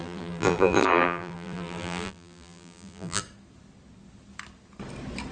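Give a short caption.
Glass and ice clinking as the shaker is loaded and closed.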